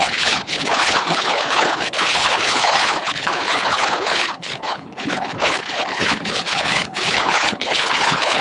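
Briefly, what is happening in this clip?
Wind rushing over an action camera's microphone on a moving road bike, a steady hiss that keeps dipping and surging, mixed with the tyres rolling on asphalt.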